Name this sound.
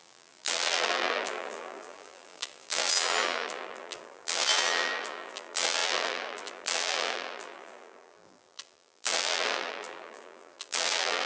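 rifle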